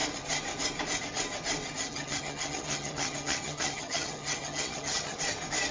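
A flat steel bar scraped hard across a steel plate in quick repeated strokes, several a second, metal grating on metal as it knocks loose flux-core weld spatter.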